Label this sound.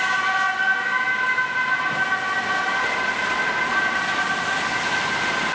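siren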